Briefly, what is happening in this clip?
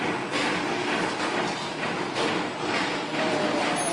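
Damol FMU 1.7 CNC spring-forming machine running, feeding and bending 1.40 mm wire. Its tooling makes a continuous metallic clatter with repeated knocks.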